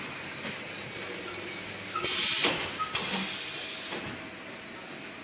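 Automatic L-sealer shrink wrapping machine running, with a steady mechanical clatter and a few sharp clicks. A short, loud hiss comes about two seconds in.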